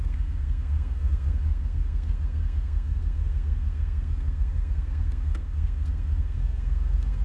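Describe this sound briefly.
Nissan Pulsar N12 turbo's E15ET turbocharged four-cylinder idling steadily at about 1300 rpm, heard from inside the car, running on a roughly 50/50 blend of E85 and 98 pump fuel while its injector trims are being tuned.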